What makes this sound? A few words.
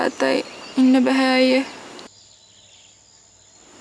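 speech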